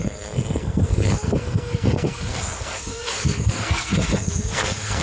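JR Forza 450 electric RC helicopter with EDGE 353 mm main rotor blades in flight, its motor and gear whine and blade hum held at a steady pitch. Heavy wind buffeting on the microphone is the loudest sound, coming as irregular gusts.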